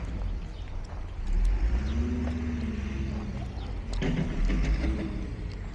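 Outdoor background with a steady low rumble, faint indistinct sounds in the middle, and a single sharp click about three and a half seconds in.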